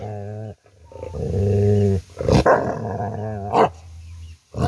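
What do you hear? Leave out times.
Rottweiler growling in long, drawn-out rumbles that waver in pitch, broken by about five short, sharp barks.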